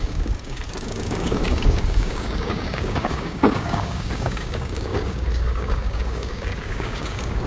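Mountain bike riding down a dry dirt trail: tyres rolling and scrabbling over loose dirt and gravel with the bike rattling and clicking, and one sharp knock a little before four seconds.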